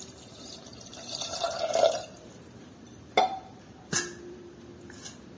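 Water being poured into a pressure cooker onto pulses, a soft filling sound that swells about one and a half seconds in. Then two sharp clinks, the second leaving a brief ring.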